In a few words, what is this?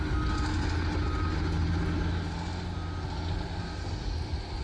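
reversing alarm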